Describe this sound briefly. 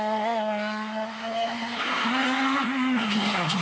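Hillclimb race car engines running hard at high revs, several cars one after another with abrupt changes between them. The pitch climbs and drops as the drivers change gear and lift off the throttle.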